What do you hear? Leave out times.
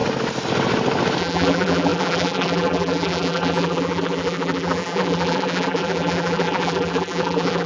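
Portable concrete mixer running steadily: its small engine hums while the drum turns and the wet concrete and gravel inside tumble with an irregular clatter.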